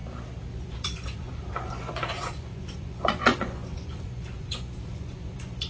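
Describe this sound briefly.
Metal spoons and chopsticks clinking and scraping against bowls during a meal, in scattered light clicks with a few louder clusters, along with chewing.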